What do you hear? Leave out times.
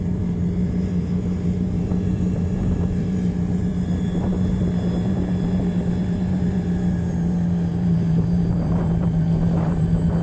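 Piston engines of propeller tow planes: one runs steadily throughout.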